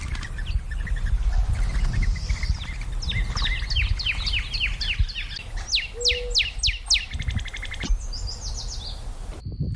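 Birds singing: repeated short downward-sweeping chirps that come faster from about halfway through, then a high rapid trill near the end, over a steady low rumble.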